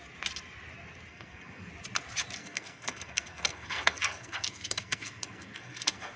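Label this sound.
clicking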